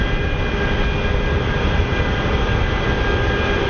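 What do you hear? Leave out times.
Claas Lexion 8900 combine harvester working in barley: a steady, heavy engine drone with several steady whines from its threshing and header machinery above it.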